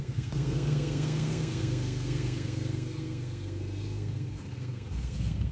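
Low, steady rumble of a motor vehicle's engine running, its pitch shifting slightly and growing heavier near the end.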